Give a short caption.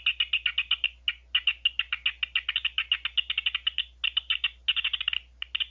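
Big brown bat echolocation calls made audible through a bat detector, heard as trains of rapid clicks.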